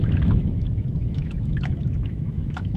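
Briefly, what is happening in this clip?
Choppy water lapping and splashing against a wooden canoe's hull as it moves across the estuary, over a steady rumble of wind on the microphone.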